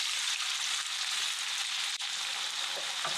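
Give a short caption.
Smoked duck, onion and chili sizzling in a frying pan as they are stirred.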